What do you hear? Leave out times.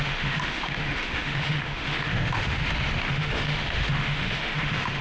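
Walking footsteps crunching along a trail in a steady rhythm, over a steady outdoor hiss.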